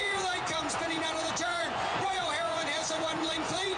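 Speech: a man's voice calling a horse race, talking on without a break.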